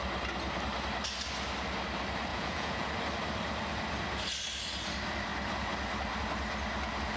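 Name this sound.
train horn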